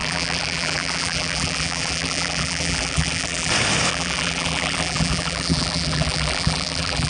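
Dry grass field fire burning with a steady hiss and faint crackling, with wind buffeting the microphone in gusts from about four and a half seconds in.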